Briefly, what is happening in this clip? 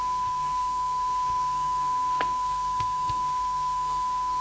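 Steady 1 kHz test tone from the CB radio's speaker as the set receives a modulated signal from a signal generator.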